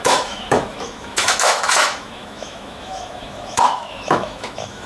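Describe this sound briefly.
Nerf Mega Cyclone Shock blaster primed and fired at a target, shot after shot: sharp plastic clacks and springy pops, often in quick pairs.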